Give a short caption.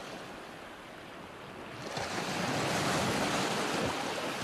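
Ocean surf breaking against a rocky shore. Five or so waves surge in as rising and falling washes of hiss at irregular intervals.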